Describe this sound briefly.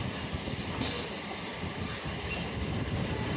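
Hyderabad MMTS electric suburban train running at speed: a steady rumble and rattle of steel wheels on the rails.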